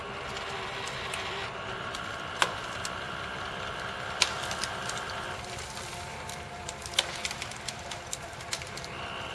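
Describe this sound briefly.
Engine of a tree-clearing machine with a hydraulic grapple crane running steadily as it handles cut brush.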